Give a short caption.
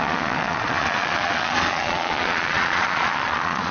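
Cars passing on a street.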